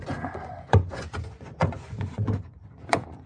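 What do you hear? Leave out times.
Hard plastic rear interior trim panels of a Honda CRX being handled and pressed into place against the bare metal body: a long run of irregular knocks, clicks and thunks as the panels are positioned and seated.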